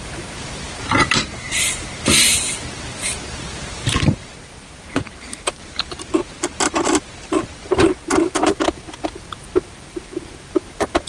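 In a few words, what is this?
soldering tools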